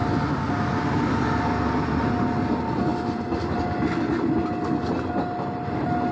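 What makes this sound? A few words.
level crossing alarm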